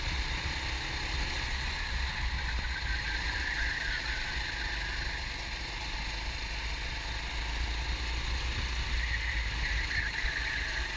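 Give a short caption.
Kart engine heard from an onboard camera on the kart, running at racing speed, its note swelling and easing several times as the kart accelerates and lifts through the corners.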